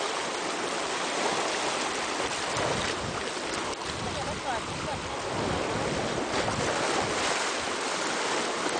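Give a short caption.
Shallow seawater rushing and washing over and between shoreline rocks.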